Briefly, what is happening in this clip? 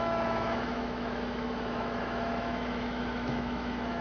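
John Deere 2038R compact utility tractor's three-cylinder diesel engine running steadily at working speed while the front-end loader works.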